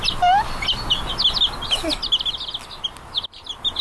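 Young frizzled Paduan chicks peeping: a rapid run of short, high peeps, with one lower rising call about half a second in. The peeping thins out and breaks off shortly before the end.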